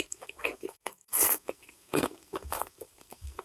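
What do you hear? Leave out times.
Close-up crunching and chewing of crispy boneless fried chicken in a seasoned, powder-fried coating: rapid crackling bites one after another, with a few brief pauses.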